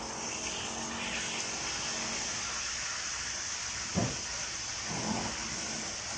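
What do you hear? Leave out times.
Chicken sizzling as it fries in oil in a frying pan, a steady hiss, with a spatula knocking and scraping against the pan a few times.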